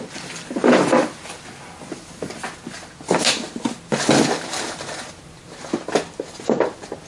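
Cards and packaging being handled on a tabletop: scattered clicks, knocks and rustles in several short clusters, loudest a little over half a second in.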